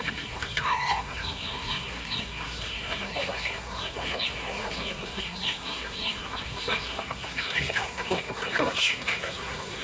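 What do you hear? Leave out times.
A flock of free-range native chickens clucking continuously as they crowd in to feed.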